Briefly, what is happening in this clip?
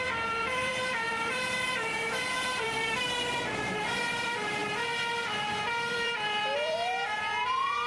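Scania fire engine's two-tone siren alternating between a high and a low note, growing louder as the appliance approaches, over its engine and road noise.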